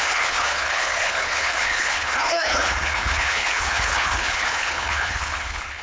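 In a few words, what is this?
audience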